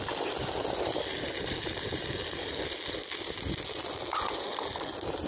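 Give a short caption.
Wind buffeting the microphone, a rough, uneven rumble.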